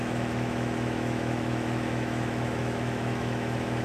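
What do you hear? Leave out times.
Woodmaxx MX-8800 PTO wood chipper, driven by a John Deere 2032R's 32 hp diesel, running empty with a steady hum.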